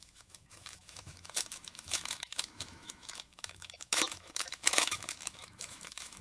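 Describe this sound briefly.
A trading-card pack wrapper being torn open and crinkled by hand.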